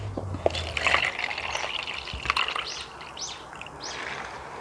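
Liquid poured from a plastic bottle into a plastic cup: a faint trickle, with a few short rising glugs near the end.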